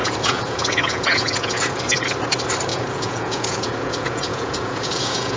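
Edge beveler scraping along the edge of a leather sheath, then the leather piece handled and set down on a cutting mat: scattered light scratches and ticks.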